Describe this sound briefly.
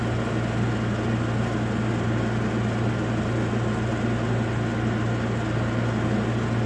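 Steady low hum over a constant hiss, with no change or distinct event: room background noise.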